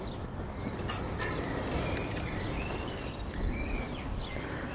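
Birds chirping faintly, with a few light metallic clicks from spanners on the nut of a split bolt wire clamp as it is done up.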